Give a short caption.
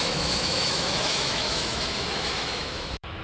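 Turbofan engines of British Airways Airbus A320-family twin-jet airliners on final approach: a rumble and whine that swell as the plane passes low overhead.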